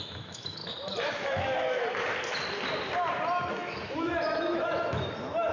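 Voices shouting in a large sports hall during a basketball game, rising suddenly at the start as a shot goes up, with a basketball bouncing on the wooden floor.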